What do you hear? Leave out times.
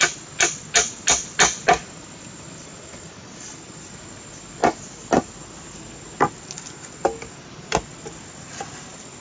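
Hammer nailing a bamboo pole to a bamboo frame.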